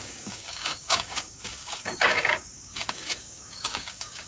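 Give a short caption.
Scattered, irregular light clicks and clinks of small steel washers and bolts being handled by hand as they are taken off a thermostat housing.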